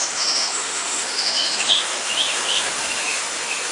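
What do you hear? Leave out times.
Small birds chirping in short runs of quick high notes, again and again, over a steady outdoor hiss.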